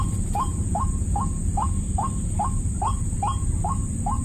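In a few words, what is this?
waterhen call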